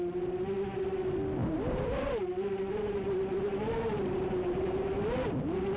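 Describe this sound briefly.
FPV racing quadcopter's brushless motors whining, the pitch rising and falling with each throttle punch.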